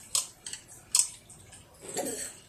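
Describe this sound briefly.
Scattered light clicks and knocks of chopsticks, a plastic plate and a plastic cup against each other and the table as a child eats.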